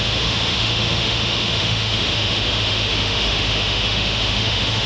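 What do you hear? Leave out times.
Piper Cherokee 140's four-cylinder Lycoming engine and propeller running steadily, heard inside the cockpit together with a loud rush of wind noise.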